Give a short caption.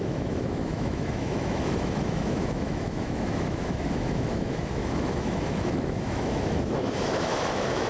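Steady wind rumbling on an action camera's microphone while skiing downhill, with skis hissing over the groomed snow.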